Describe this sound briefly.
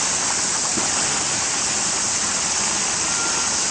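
Steady high-pitched hiss that holds at one even level throughout, with no distinct events.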